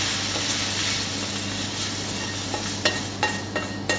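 Stir-fried vegetables sizzling with a steady hiss. From about three seconds in, a metal slotted spoon clinks several times against the pan and pot as the vegetables are scooped into the rice.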